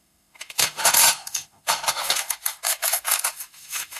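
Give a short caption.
Hard plastic clicks, snaps and rattles from a toy mini-disc shooter and its small plastic discs being handled and shot, coming in clusters with short gaps.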